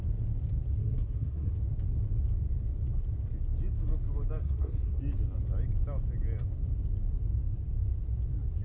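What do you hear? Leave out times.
Car driving along an unpaved dirt road: a steady low rumble of engine and tyres, with scattered small clicks.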